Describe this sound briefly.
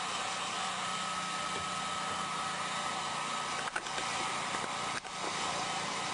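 Electric heat gun running steadily: an even rush of blown air with a steady whine from its fan motor, held on a strip of PVC pipe to soften the plastic for bending.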